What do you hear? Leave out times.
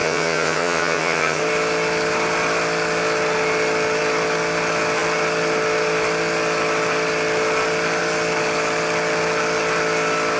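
Radio-controlled helicopter in flight, its motor and spinning rotor blades making a steady whine at one even pitch, heard from a camera mounted on the helicopter itself.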